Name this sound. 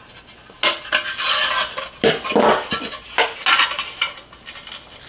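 screwdriver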